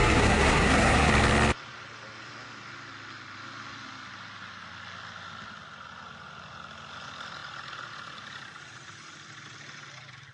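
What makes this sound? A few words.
paramotor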